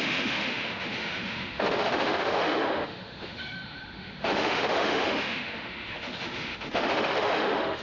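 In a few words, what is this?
machine gun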